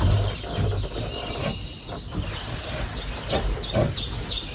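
Songbirds singing in woodland, with a quick run of short, high, falling chirps in the last two seconds, over a low rumble of wind.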